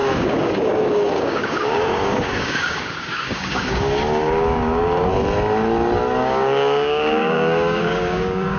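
Opel Astra GSI rally car's engine revving hard, its pitch climbing for several seconds under full acceleration and changing near the end, while its tyres squeal and skid through the corners.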